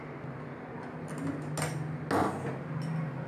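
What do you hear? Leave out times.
Metal kitchen utensils knocking and clinking as they are handled: a handful of sharp knocks.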